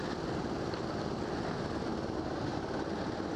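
Go-kart running at speed around an indoor track, heard from on board as a steady engine and rolling noise. There is a brief click right at the start.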